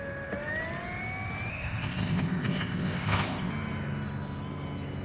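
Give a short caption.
Radio-controlled cargo plane's motor and propeller throttling up for a short takeoff.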